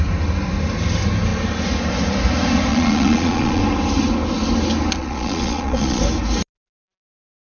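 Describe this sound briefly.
Braided rope being worked by hand into a knot, with light rubbing and scraping over a steady low outdoor rumble.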